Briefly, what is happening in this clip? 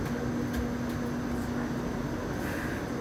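Hong Kong Light Rail Phase III car running along the line, heard from on board: a steady rumble of wheels and running gear with a constant low hum.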